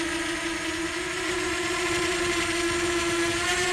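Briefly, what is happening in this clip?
Small FPV drone's electric motors and propellers whining steadily in one pitched hum.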